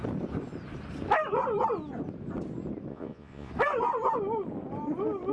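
Siberian husky making warbling, whining calls: a short wavering call about a second in, another near four seconds, and a longer wobbling whine near the end.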